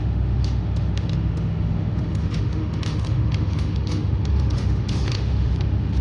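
Paper and plastic packaging crackling and rustling in short bursts as a smartphone is handled and slid out of its printed paper sleeve, over a steady low hum.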